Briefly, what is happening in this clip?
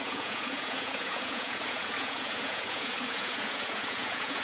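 Shallow rocky stream running over stones: a steady rush and trickle of flowing water.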